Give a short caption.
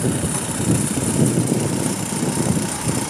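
Diesel engines of a Mahindra tractor and a JCB 3DX backhoe loader running as the tractor hauls a loaded trolley and the backhoe digs and loads soil.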